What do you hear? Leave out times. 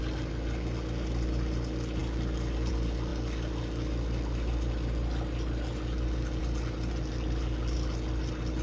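Glassblowing bench torch burning steadily with a continuous hiss, over a steady low hum.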